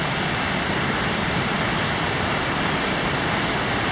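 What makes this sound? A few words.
waterfall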